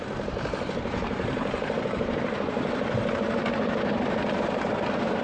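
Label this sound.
tractor engine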